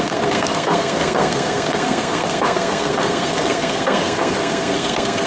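Light rain falling with a soft, steady patter, and about five louder single drops landing close by at irregular intervals.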